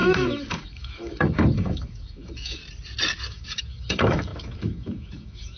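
A fish being freed by hand from a gill net in a wooden boat: the net rustles and rubs, with a few sharp knocks on the boat's wooden planks, the loudest about one and a half seconds in and another about four seconds in.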